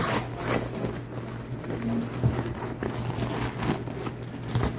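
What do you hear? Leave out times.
Printed gift bag crinkling and rustling in the hands as it is opened, with tearing at the taped edge.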